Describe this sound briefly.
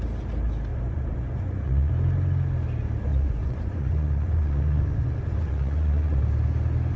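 Land Rover engine running at low speed as it drives through a flooded ford, heard from inside the cab.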